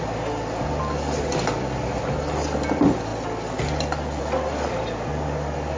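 A metal spoon stirs boiling sugar syrup in a steel pot, bubbling steadily, with a few sharp clinks of the spoon against the pot about one and a half seconds in, midway and near the end.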